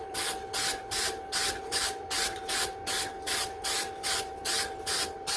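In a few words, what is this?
spray paint can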